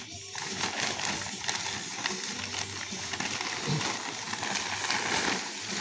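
Wrapping paper and packaging being handled, crinkling and rustling continuously.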